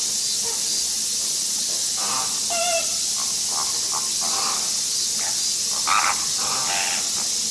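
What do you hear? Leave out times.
A flamingo flock calling in short, scattered bursts, a few louder than the rest, over a steady high-pitched hiss.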